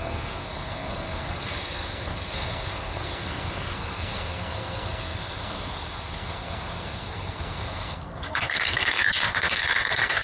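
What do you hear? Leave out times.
Aerosol spray paint can spraying.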